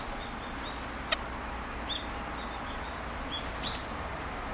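Birds chirping: short, high chirps repeated every half second or so, over a steady low background rumble, with one sharp click about a second in.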